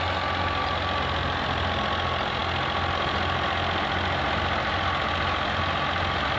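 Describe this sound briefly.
Fiat 480 tractor's three-cylinder diesel engine running steadily under load, driving a belt-driven wheat thresher, whose steady whir and rushing noise blend with the engine, with a steady whine over it.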